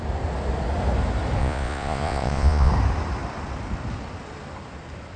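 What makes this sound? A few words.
vehicle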